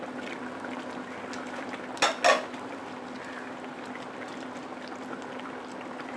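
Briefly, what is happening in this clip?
Curry bubbling and simmering in a pan over a steady low hum. A spatula scrapes and clicks against the pan now and then.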